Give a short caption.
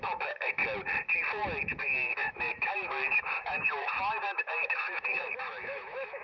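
A station's voice received over the air on the Elecraft KX2 transceiver and heard through its speaker. The speech is thin and band-limited, with a light hiss of band noise, as is usual for single-sideband voice reception.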